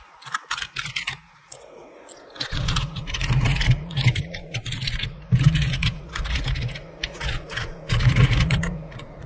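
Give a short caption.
Typing on a computer keyboard.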